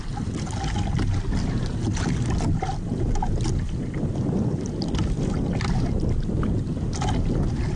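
Wind rumbling on the microphone over choppy sea, with water slapping against the outrigger boat's hull. Short splashes and knocks come at irregular moments as hooked fish are handled and gaffed at the boat's side.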